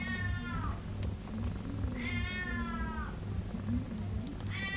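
Newborn kitten mewing three times, each high cry about a second long and falling in pitch; the third begins near the end.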